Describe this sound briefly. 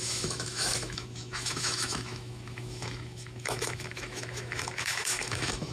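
Paper game sheets being handled and shuffled on a table.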